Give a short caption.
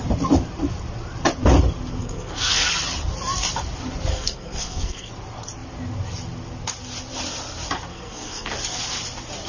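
Handling and unwrapping of a plastic-wrapped speaker: crinkling plastic wrap and scattered clicks.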